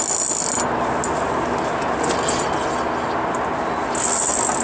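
Spinning reel on a rod bent by a hooked striped bass, buzzing with fast clicks in two short bursts: one at the start, one about four seconds in.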